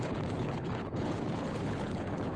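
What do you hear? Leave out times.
Wind buffeting the microphone on the deck of a moving catamaran ferry, over the steady low drone of its engines and the rush of water past the hull.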